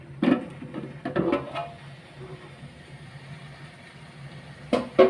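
A metal spoon scraping and clattering against an aluminium pot as a thick fish mixture is stirred, in short bursts about half a second and a second in, and again near the end.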